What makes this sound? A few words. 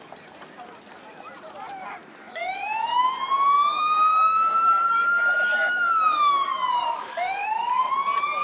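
siren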